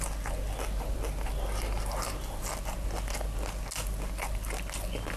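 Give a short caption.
Close-miked chewing of a mouthful of food: wet mouth smacks and small crunches, irregular, with a few sharper clicks.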